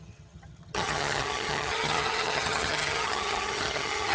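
Philips electric hand mixer switched on about a second in, its motor whining steadily as the beaters whisk thick cream, the pitch stepping up slightly in the middle and back down. Near the end it is switched off and the whine falls away as the motor spins down. This is the final beating of the cream to stiff peaks.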